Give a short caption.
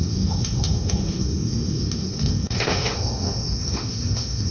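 Steady high-pitched chorus of crickets and other night insects, with scattered faint clicks.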